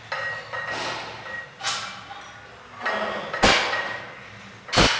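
A heavy plate-loaded barbell in a back squat: a sharp knock as the lifter stands up with it, then loud metal clanks near the end as the bar is set back into the steel squat stands.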